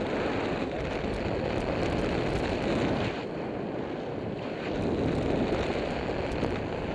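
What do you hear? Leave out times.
Airflow of a paraglider in flight buffeting the microphone.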